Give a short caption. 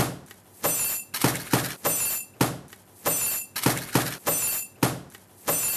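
A rhythmic percussion beat of sharp, clattering hits in a repeating pattern, some hits carrying a high ringing tone.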